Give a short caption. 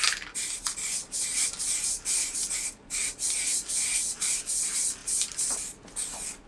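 Aerosol spray-paint cans hissing in many short bursts with brief gaps between strokes.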